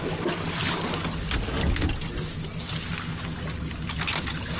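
Boat motor running steadily at low speed, a low hum, with scattered knocks and clicks on the boat; the loudest knock comes about one and a half seconds in.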